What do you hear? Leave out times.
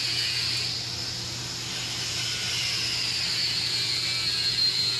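Wrench-and-socket work on the vine trimmer's carriage bolts.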